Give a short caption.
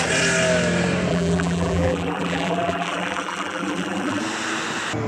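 BMW E46 Compact rally car's engine revving hard, the pitch climbing and dropping again and again through gear changes and lifts as it threads a chicane. Tyres squeal and skid on the tarmac.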